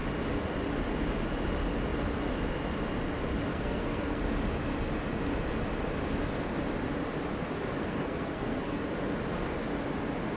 Wythe Av/S 5 St, Brooklyn, NY, USA - Returning Home from Work during Covid-19
Returning home from work during Covid-19.
Sounds of the M train, mostly empty.
Zoom h6